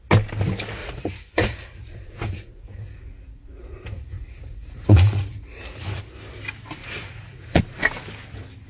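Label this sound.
impacts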